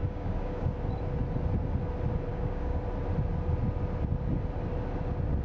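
Motorcycle riding at a steady speed, its engine giving a steady note under heavy wind rumble on the camera's microphone.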